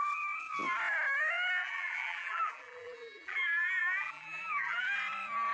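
A pet animal yowling in a series of long, high-pitched, wavering cries, about four in a row with short breaks.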